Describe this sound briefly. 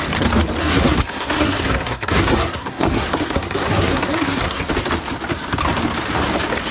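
Takeuchi TB2150 excavator's diesel engine running steadily while its bucket and thumb tear into an old wood-frame house, with wood cracking and debris crashing down.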